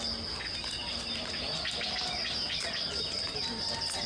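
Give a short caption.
Steady high-pitched insect trill.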